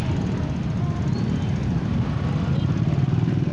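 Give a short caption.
Steady loud rumble of dense traffic: many small motorcycle and scooter engines running and moving off together.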